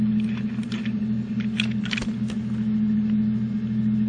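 Small electric motor of a battery-powered toy Thomas engine running with a steady hum, with scattered light clicks from the plastic wheels and couplings on plastic track.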